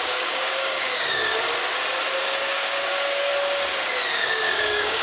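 Motor-driven polishing wheel spinning with a steady whine and hiss as a steel knife blade is held against it to polish it. The pitch sags slightly and recovers as the blade is pressed in, and the sound stops abruptly near the end.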